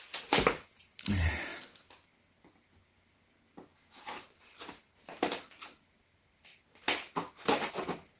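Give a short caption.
Knife blade cutting through a cardboard record mailer: short, irregular strokes of scraping and tearing cardboard, with two brief pauses.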